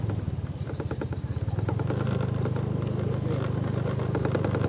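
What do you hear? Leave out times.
Small engine running steadily, an even low hum.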